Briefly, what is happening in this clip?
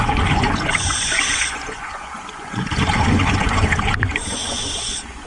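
Scuba diver breathing through a regulator underwater.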